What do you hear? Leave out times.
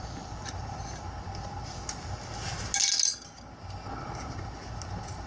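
Small metallic clicks and clinks of a hex key and bolts being worked on a motorcycle's rear disc brake caliper.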